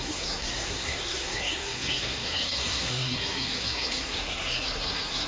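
Outdoor forest ambience: small birds chirping briefly and repeatedly over a low, steady rumble.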